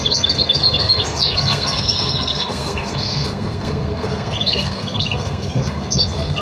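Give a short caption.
European goldfinches chirping.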